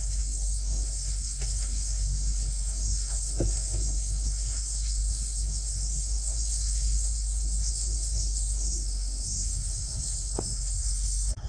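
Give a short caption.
Steady, high-pitched insect chorus in forest, with a faint low hum and a few soft clicks.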